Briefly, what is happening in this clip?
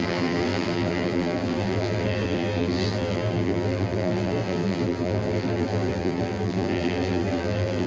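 Bombardier Q400's Pratt & Whitney PW150A turboprops and six-blade propellers heard inside the passenger cabin, a loud steady low drone with a constant hum, on descent with the landing gear lowered.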